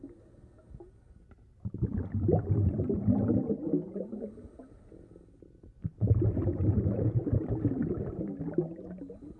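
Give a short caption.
Scuba diver breathing through a regulator.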